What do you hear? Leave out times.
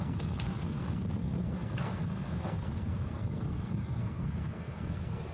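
Wind rumbling on the microphone over a Volvo excavator at work. Wooden framing cracks and snaps several times.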